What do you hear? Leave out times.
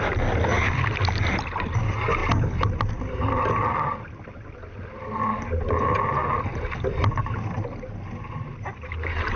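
Water rushing and splashing along the hull of an 18-foot racing skiff under sail, over wind buffeting an onboard action-camera microphone with a low rumble.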